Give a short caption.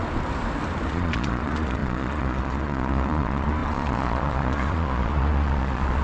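Steady rush of wind and road noise on a bicycle-mounted action camera during a ride, with low rumbling buffeting and a few light clicks, mixed with traffic noise.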